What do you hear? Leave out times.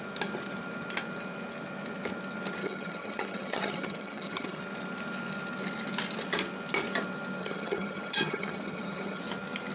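Strips of dried snake meat frying in oil in a pan, sizzling, with sharp clicks of metal tongs against the pan as the pieces are turned.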